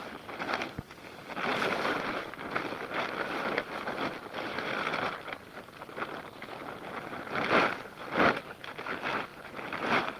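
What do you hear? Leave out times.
Rustling and crinkling of a green plastic tarp with a silver reflective lining being unfolded and handled over dry leaves, in irregular bursts.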